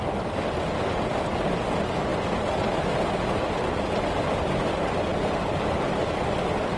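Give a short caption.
Heavy rain pouring steadily through spruce trees, an even, unbroken hiss.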